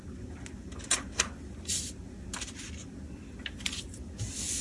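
Paper cutouts being handled on a craft table: scattered soft rustles, brushing swipes and light taps, with spaces between them.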